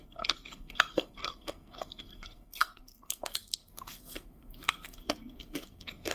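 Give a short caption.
Close-miked chewing of a chocolate-glazed donut topped with M&M candies, with many small sharp clicks and crunches throughout.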